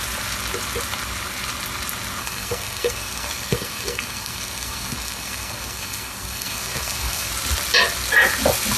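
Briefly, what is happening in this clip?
Sliced onions with crushed ginger, garlic and green chillies sizzling in coconut and cooking oil in a non-stick pan while a silicone spatula stirs them, with scattered light taps and scrapes of the spatula against the pan.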